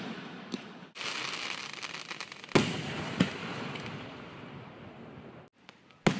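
Aerial fireworks shells bursting: a small bang about half a second in, a sharp boom about two and a half seconds in followed quickly by another, and a last boom near the end, each dying away slowly. Dense crackling fills the stretch before the big boom.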